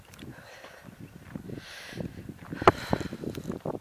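Footsteps on a dirt farm track with rustling, with a sharp click about three seconds in.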